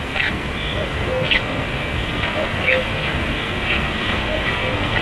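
Forest birdsong: scattered short, high chirps from small wild birds, with faint short low notes recurring every second or so, over a steady background hiss. The loudest chirp comes near the end.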